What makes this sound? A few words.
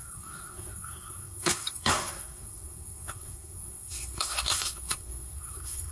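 air rifle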